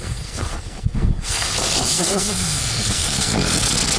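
A single firework's fuse hissing steadily as it burns down and sprays sparks, with a couple of knocks about a second in.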